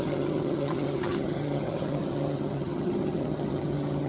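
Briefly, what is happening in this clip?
Steady drone of an engine or machine running at a constant speed.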